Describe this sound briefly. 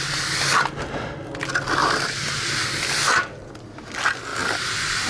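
A plasterer's darby scraping across a fresh, still-soft stucco base coat in repeated long strokes. It is truing the coat flush and plumb, cutting down the high spots.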